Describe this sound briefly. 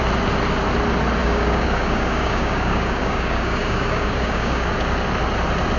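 Steady street traffic noise.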